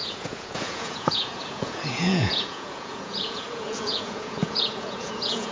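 Honey bees buzzing around an open hive, a steady hum, with a short high chirp repeating about every two-thirds of a second and a brief louder sound about two seconds in.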